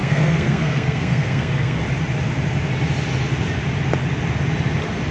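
Steady low mechanical drone of a running machine, even and unchanging throughout.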